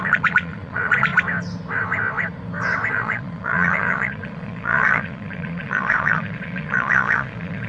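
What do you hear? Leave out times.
Common quail calling: quick trains of sharp clicking notes.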